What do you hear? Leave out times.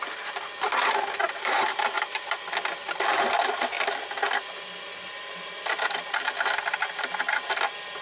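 Irregular clicks, knocks and scrapes of a portable CRT TV's plastic rear cabinet being handled and fitted back onto the set.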